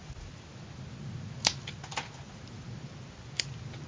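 Pruning shears snipping off this year's candle on a Scots pine, flush at its base: one sharp snip about one and a half seconds in, a couple of lighter clicks just after it, and another light click near the end.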